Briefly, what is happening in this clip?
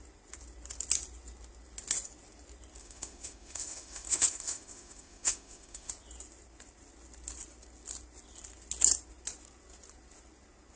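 Dried cattle leg tendon being torn apart by hand into sinew fibres.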